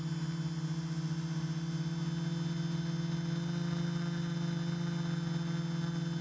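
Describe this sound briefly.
Multirotor drone's electric motors and propellers heard from the drone's own onboard camera: a loud, steady buzzing hum with a strong low tone.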